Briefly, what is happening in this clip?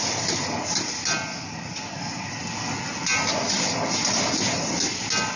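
Food sizzling in a hot wok while a metal spatula scrapes and knocks against it in irregular strokes, with a few brief metallic squeals.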